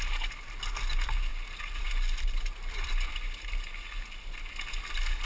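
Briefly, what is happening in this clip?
Mountain bike descending a rough rocky trail: a steady rumble of wind on the helmet-camera microphone, with the bike rattling over the rocks and several sharp knocks as it hits them.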